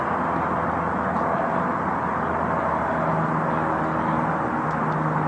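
Steady, distant engine rumble and hiss of airfield and traffic noise, with a low hum that grows stronger about two and a half seconds in.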